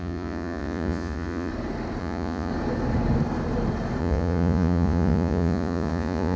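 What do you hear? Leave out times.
Diesel tractor engines running close by as a convoy of tractors drives past, loud and steady.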